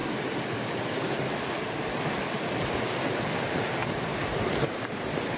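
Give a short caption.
Steady rush of water running over the rocks of a shallow forest stream.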